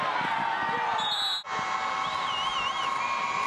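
Football crowd in the stands cheering and shouting, many voices overlapping, with a brief dropout just before halfway through.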